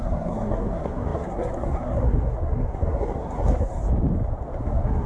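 Steady low rumble of wind buffeting the body-worn camera's microphone, with the soft scrub of a water-fed pole brush working over conservatory glass.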